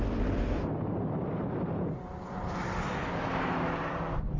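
Performance cars accelerating flat out in a quarter-mile drag race: a loud, dense rush of engine and wind noise. It changes abruptly about a second in and again about two seconds in, then drops away near the end.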